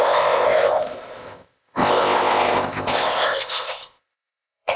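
Corded electric drill boring through the metal floor of a pickup truck bed. It runs in two bursts: it winds down about one and a half seconds in, starts again about two seconds in and stops about four seconds in, followed by a short blip near the end.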